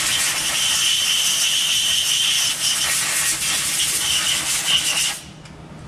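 Steady hissing, rubbing noise of a freshly threaded steel bushing being given a quick clean-off. It stops suddenly about five seconds in, and a single loud knock follows about a second later.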